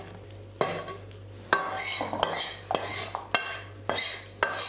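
A spatula stirring a thick mixture in a steel kadhai: sharp clinks of the spatula against the pan every half second to a second, with scraping between them.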